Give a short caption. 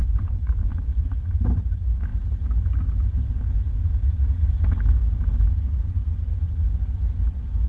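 1991 Isuzu Trooper driving, heard from inside the cab: a steady low rumble of engine and road noise.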